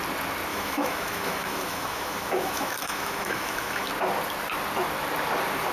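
A Labrador puppy gnawing on a raw chicken leg bone, with irregular sharp crunches about every second.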